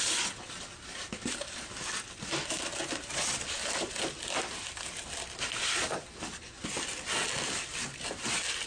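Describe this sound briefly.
Box cutter blade sawing through a sheet of expanded polystyrene foam, a continuous run of irregular scratchy, squeaky, crunching strokes.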